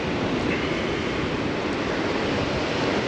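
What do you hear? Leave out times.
Ocean surf breaking on the shore with wind buffeting the microphone: a steady, loud rushing noise with a gusty low rumble.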